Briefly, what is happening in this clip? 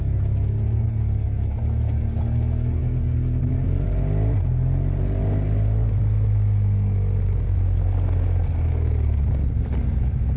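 Adventure motorcycle engine running on a gravel road, heard from a camera mounted on the bike, under a heavy low rumble.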